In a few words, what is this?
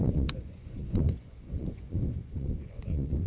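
footsteps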